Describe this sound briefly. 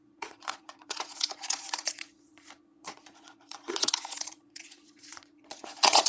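Foil trading card packs being pulled from a hobby box and handled: several short bursts of crinkling and rustling wrapper, with a few small clicks.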